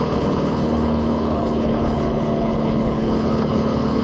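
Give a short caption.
An engine running steadily at a constant speed.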